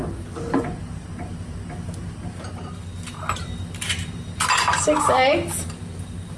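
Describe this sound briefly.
Light knocks and clinks of kitchen bowls and utensils being handled.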